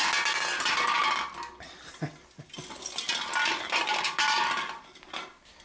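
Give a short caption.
Cans clattering, knocking and rolling across the floor as a yellow-naped amazon parrot tosses them out of its toy box. They come in three spells of clatter with short pauses between.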